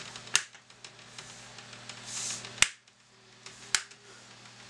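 Plastic latches of an Acer Aspire V Nitro laptop's screen bezel snapping into place as the bezel is pressed onto the display lid: three sharp clicks, the loudest about halfway through, with a brief scraping hiss just before it.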